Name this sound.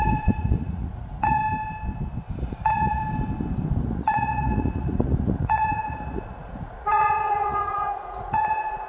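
level crossing bell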